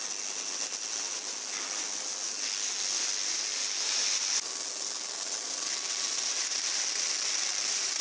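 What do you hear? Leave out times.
Ultrasonic cleaning machine running.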